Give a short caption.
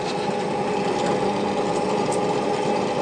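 Bench drill press running steadily, a small pilot bit drilling into stainless steel sheet.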